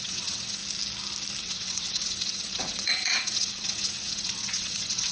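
Onion, capsicum and spices sizzling and crackling in hot oil in a kadai while a spatula stirs them. A short clatter of two or three sharp knocks, the spatula striking the pan, comes a little past halfway.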